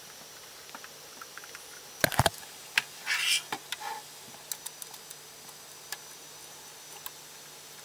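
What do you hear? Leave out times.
Small clicks and taps of a screwdriver and screws against a router's sheet-metal case.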